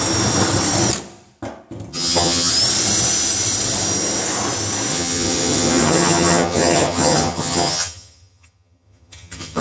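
Cordless drill boring bolt holes through an aluminum template into a metal fuel tank: a short run, a pause of about a second, then a longer run of about six seconds that spins up with a rising whine and holds steady. It ends in a few short bursts of the trigger.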